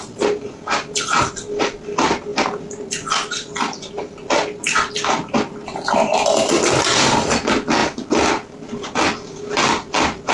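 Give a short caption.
Close-miked wet chewing of gelatin jelly packed with small pearls: a dense run of sticky clicks, squishes and pops.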